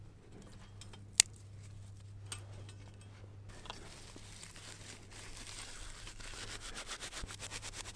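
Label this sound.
kindling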